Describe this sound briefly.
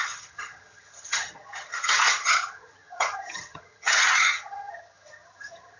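A metal tablespoon scooping sugar and knocking and scraping against a stainless-steel mixing bowl.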